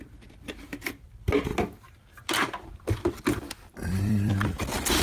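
Hard plastic parts of a stick vacuum's wall-mount bracket clicking and knocking together as they are handled, a few separate clacks. Near the end, a loud rustling scrape of cardboard box flaps being handled.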